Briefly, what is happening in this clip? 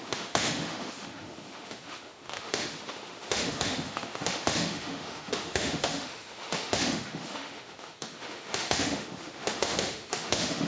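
Boxing gloves striking a heavy punching bag: irregular punches, often landing in quick combinations of two to four, with short pauses between them.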